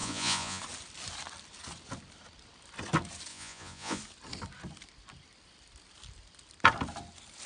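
Scattered knocks and rustles of hands handling weathered wooden boards, with one sharp knock about six and a half seconds in.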